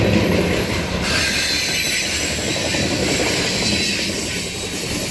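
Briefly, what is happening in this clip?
Freight train cars rolling past close by: a steady rumble and clacking of steel wheels over the rail joints, with some wheel squeal.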